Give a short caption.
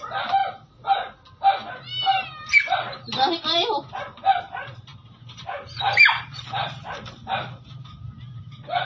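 A dog in a pet carrier barking and yelping repeatedly, some calls sliding up in pitch.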